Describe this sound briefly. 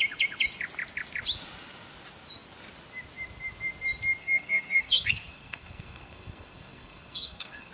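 Several birds chirping and calling: short rising chirps, quick runs of repeated chirps and a couple of even trills. A few sharp clicks fall among the calls.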